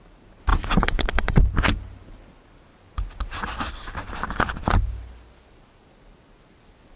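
Clear plastic bag crinkling as it is handled close to the microphone, in two bursts: one about a second in and a longer one from about three to five seconds in.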